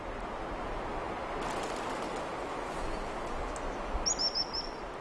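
Fast mountain stream rushing over stones, a steady rush of water. Near the end a small bird chirps two short runs of quick high notes.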